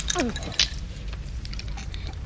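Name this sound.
glass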